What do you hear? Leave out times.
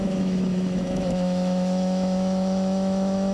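BMW S1000R's inline-four engine running under load with wind rumble on the bike-mounted camera.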